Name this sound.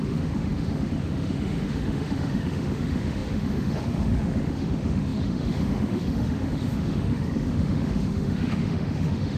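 street ambience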